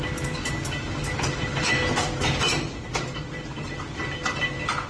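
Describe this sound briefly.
Mechanical forging press running with a steady low rumble, with irregular metallic clanks as glowing steel bolt blanks are struck in its die.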